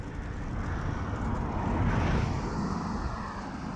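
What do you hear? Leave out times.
A motor vehicle passing on the road.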